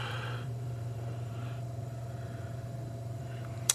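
A steady low hum with a fainter, higher steady tone above it, and a single sharp click just before the end.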